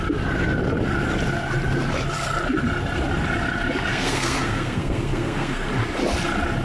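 Boat engine running steadily, with wind on the microphone and two brief rushes of noise about four and a half and six and a half seconds in.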